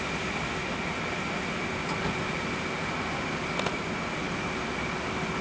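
Steady mechanical hum and hiss with a faint high whine held throughout, broken by two short clicks about two and four seconds in.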